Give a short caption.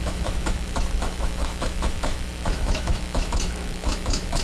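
Small fan brush stippling and tapping oil paint onto a canvas to form trees.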